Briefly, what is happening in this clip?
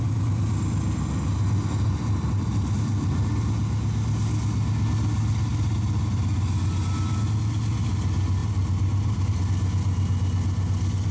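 Norfolk Southern GE diesel locomotives working a freight train across a bridge, giving a loud, steady, low engine drone. A few brief clicks sound over it.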